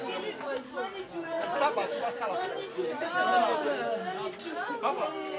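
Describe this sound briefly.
Several people talking at once in overlapping chatter.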